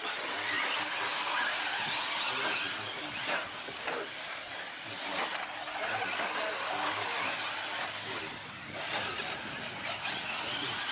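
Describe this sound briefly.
Several radio-controlled short course trucks racing on a dirt track, the high-pitched whine of their electric motors rising and falling as they accelerate and brake.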